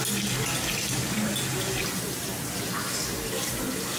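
Kitchen faucet running steadily into the sink as dishes and a glass carafe are rinsed under the stream.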